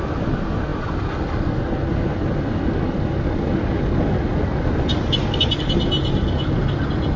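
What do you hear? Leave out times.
A motorcycle riding at speed through town traffic: the bike's engine running steadily under continuous road and wind noise.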